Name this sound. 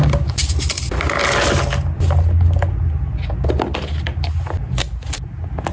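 pouring treats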